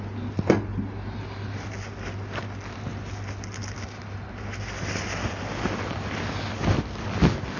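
Embroidered cloth rumalas rustling as they are lifted, unfolded and swung out over the Guru Granth Sahib, with a couple of louder bumps near the end. A steady low electrical hum runs underneath.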